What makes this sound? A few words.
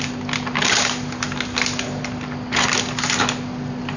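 plastic bag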